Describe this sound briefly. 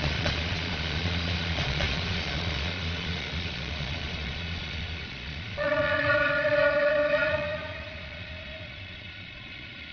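Train passing with a locomotive running and a rumble of wheels.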